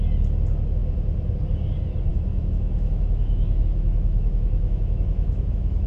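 Narrowboat's diesel engine running steadily at low speed, a low, fast-pulsing rumble. A few short high calls sound over it, about half a second, two and three and a half seconds in.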